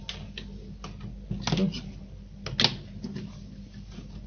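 Scattered clicks and knocks of metal parts handled on a dot matrix printer's sheet-metal frame as its carriage motor is fitted, loudest a little under 2 s in and near 3 s. A faint steady low hum runs underneath.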